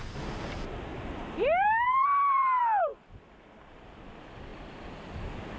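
A single loud, siren-like wail that rises and then falls in pitch over about a second and a half, heard over steady wind and riding noise. It stops abruptly and is followed by quieter background noise.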